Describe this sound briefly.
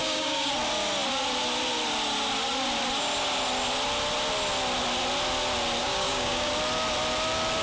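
QAV250 racing quadcopter's four brushless motors and propellers whining close up. Several pitches waver up and down together as the throttle changes, over a steady hiss.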